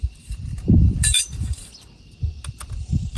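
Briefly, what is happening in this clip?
Scattered light clicks and clinks of small hard objects being handled, over wind gusting on the microphone.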